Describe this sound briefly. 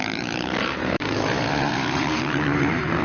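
Motocross bike engines revving hard as riders race, the pitch repeatedly rising and falling with throttle and gear changes.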